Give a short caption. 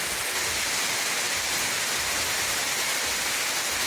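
Heavy rain falling steadily, a dense even hiss.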